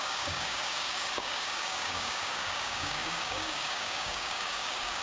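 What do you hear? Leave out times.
Seasoned chicken pieces sizzling loudly and steadily in hot oil and browned, caramelised sugar in a pot: the browning step of Caribbean stew chicken.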